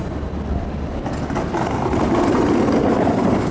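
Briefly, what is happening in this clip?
A vehicle passing over a steady low city hum.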